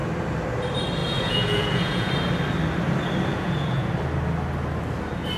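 Steady rumbling background noise with hiss, with a few short high-pitched tones over it, about a second and a half, three and a half and five and a half seconds in.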